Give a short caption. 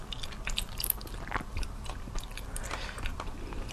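Crayfish being eaten: shells bitten and cracked open, peeled apart by hand and chewed, making many short sharp crunches and clicks with wet chewing in between.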